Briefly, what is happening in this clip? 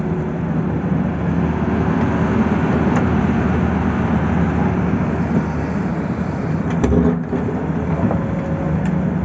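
Tata Hitachi crawler excavator's diesel engine running steadily under digging load as the bucket works soil and rock, with a faint whine that comes and goes and scattered knocks.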